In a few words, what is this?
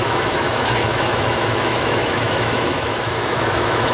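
machine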